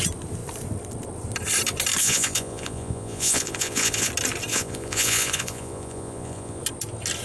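A muzzle-loading M1842 musket being loaded by hand: a run of short metallic scrapes, rattles and clinks as the cartridge is worked into the muzzle and the steel ramrod is handled in the barrel and drawn out.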